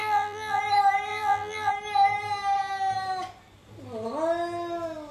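Domestic cat yowling in a standoff with another cat, a warning call. One long, steady, drawn-out yowl ends about three seconds in; a shorter wavering yowl follows, dipping and then rising in pitch.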